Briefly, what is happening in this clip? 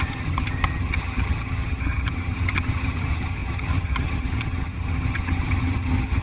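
Steady rush of air over the microphone of a camera mounted on a hang glider in flight, heavy with low wind rumble.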